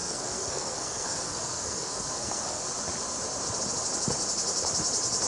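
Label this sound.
insects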